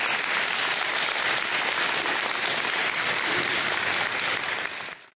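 Audience applauding, many hands clapping together; the applause cuts off suddenly about five seconds in.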